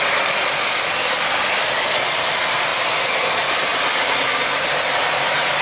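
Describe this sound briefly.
HO-scale model train running along Märklin three-rail track: a steady mechanical whir of the small motor, gearing and wheels, with small clicks here and there as the wheels pass over the track.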